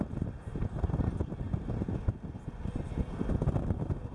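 Wind buffeting the microphone from a moving car, with steady road noise from the car underneath.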